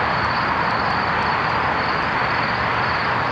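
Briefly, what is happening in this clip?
Steady hum of distant road traffic.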